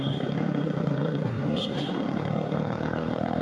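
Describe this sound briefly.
Motorcycle engine running on the move.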